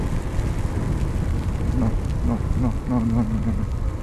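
Motorcycle riding at speed: wind rushing over the helmet microphone, with the engine's steady buzzing drone underneath.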